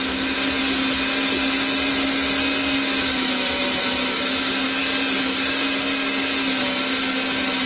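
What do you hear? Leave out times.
Parkside portable metal band saw running and cutting through a rusty steel bar.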